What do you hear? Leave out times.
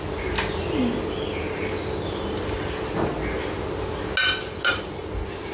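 A spoon clinking against a stainless steel bowl a handful of times as spice powders are added.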